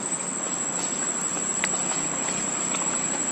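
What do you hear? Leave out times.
Steady high-pitched insect drone.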